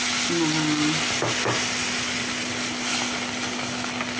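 Beef-skin krecek in chilli sauce sizzling in a hot stainless steel pan just after water has been poured in, while a metal spatula stirs it. The spatula clicks twice against the pan about one and a half seconds in.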